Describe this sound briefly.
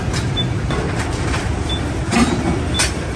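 Steady low rumble of traffic and street noise.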